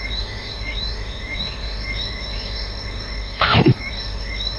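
Nature-ambience bed of animals chirping: short chirps repeat a few times a second over a steady high buzz. About three-quarters of the way through, one loud call sweeps downward in pitch.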